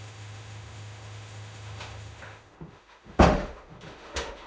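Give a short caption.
A steady low hum with faint hiss.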